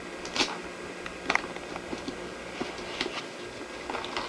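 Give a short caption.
Scattered light clicks and rustles of a gift box and its wrapping being handled by a child's hands, over a steady low background hum.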